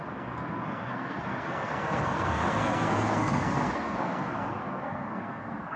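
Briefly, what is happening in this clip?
A car driving past on the street.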